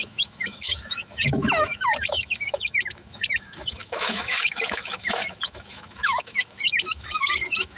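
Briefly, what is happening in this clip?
Partridge chicks peeping: many short calls sliding downward in pitch, in an irregular stream, over light clicks and scratching in gravel.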